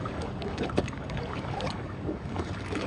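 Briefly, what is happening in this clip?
Rubber boots squelching and crunching over mud and oyster shells at low tide.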